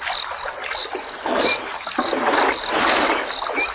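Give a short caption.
African elephants drinking at a waterhole: irregular sloshing and splashing of water, with sharper splashes now and then. Above it, an insect keeps up a high, evenly pulsing trill.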